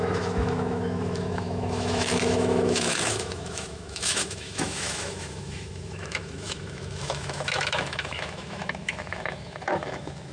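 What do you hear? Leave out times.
A plastic-wrapped car headlight assembly being handled and pushed into place in a car's front end: scattered clicks, knocks and crinkles of plastic wrap.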